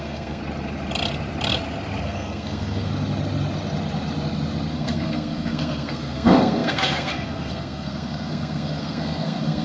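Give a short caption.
Diesel engines of a tractor and excavators running steadily.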